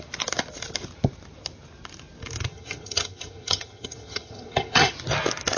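Foil trading-card booster pack crinkling in the hands and being torn open, with scattered crackles and one sharp, louder rip about four and a half seconds in.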